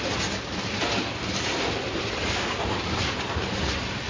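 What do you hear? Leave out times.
Freight train tank cars rolling past close by: a steady rumble of steel wheels on rail, with repeated clickety-clack as the wheels cross rail joints.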